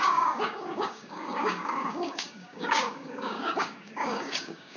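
Yorkshire terrier growling steadily while tugging at a toy in play, broken by several short sharp barks.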